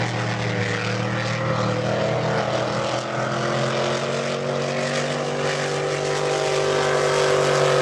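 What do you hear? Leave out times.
Several supercharged unlimited displacement race boats' engines running flat out.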